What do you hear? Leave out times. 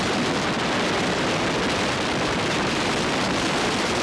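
Wind rushing over the microphone of a camera carried on a moving vehicle, over the vehicle's running noise.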